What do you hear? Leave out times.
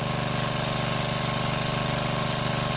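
Motor-driven water pump running steadily, sucking water out of the pool through its hose.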